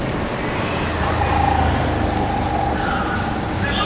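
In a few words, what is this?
elevated train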